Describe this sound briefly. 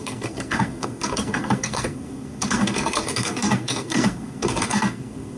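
Typing on a computer keyboard: runs of soft key clicks with short pauses between them.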